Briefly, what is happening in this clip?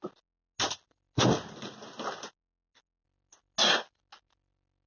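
Scrap wood from a shed demolition being thrown down and pried loose: four separate knocks of boards hitting boards.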